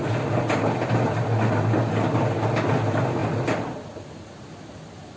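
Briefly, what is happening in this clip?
Front-loading washing machine running a wash: a steady motor hum under the rumble and clatter of wet laundry tumbling in the drum.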